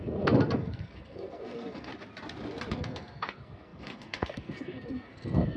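Domestic pigeons cooing, with scattered clicks and two louder bursts of noise, about half a second in and near the end.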